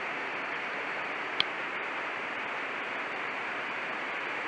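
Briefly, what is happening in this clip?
Steady rush of a small waterfall falling down a rock face, with a few sharp clicks.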